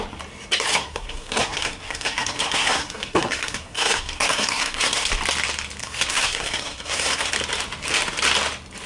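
Plastic inner bag of a mini cereal box crinkling and tearing as it is pulled open, a long run of irregular crackles. Near the end, the shredded wheat is shaken out of the bag into a bowl.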